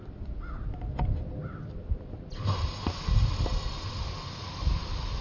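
Aerosol can of bug spray hissing steadily as it is sprayed into the neck of an empty plastic soda bottle, starting a little under two and a half seconds in. Before it, a few faint handling clicks.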